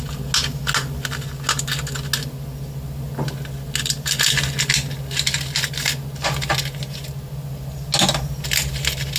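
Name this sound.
plastic packaging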